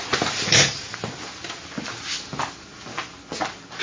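Scattered soft knocks, taps and rustles of a person getting up from a padded salon chair and moving away, the sharpest knock just under a second in.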